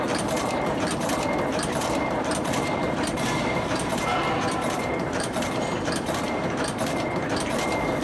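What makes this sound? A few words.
rivet machine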